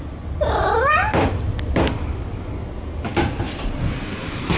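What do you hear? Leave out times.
Orange tabby cat.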